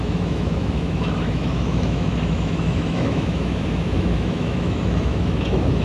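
Sumitomo SH350-6 excavator's diesel engine running steadily under load at a distance, a low even hum, with a few faint metallic clatters about half a second in and near the end.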